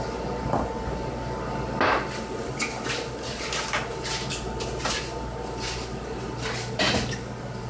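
Kitchen clatter: two sharp knocks about five seconds apart, the first the louder, with lighter clinks and taps between them over a steady low hum.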